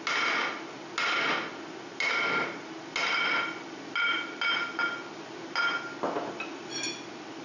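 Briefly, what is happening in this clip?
Hand hammer beating forge-hot spring steel from a torsion bar on a makeshift anvil, a round iron plate.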